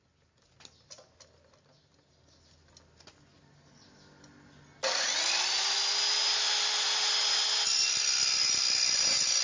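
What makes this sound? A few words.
circular saw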